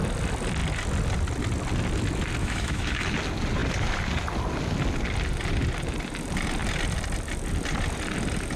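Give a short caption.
Recumbent trike rolling over a dirt trail, its tyres and frame rumbling and rattling, with wind buffeting the camera microphone.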